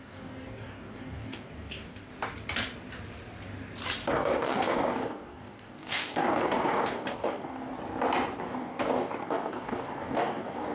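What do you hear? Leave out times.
Metal-rimmed Infinity Nado battle tops in a plastic stadium.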